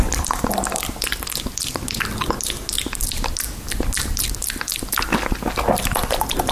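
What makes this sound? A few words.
mouth sounds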